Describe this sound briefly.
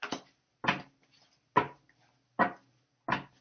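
Tarot cards being shuffled by hand.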